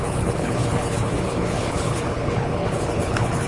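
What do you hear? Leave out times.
Graphite pencil scratching steadily across drawing paper as a figure is sketched.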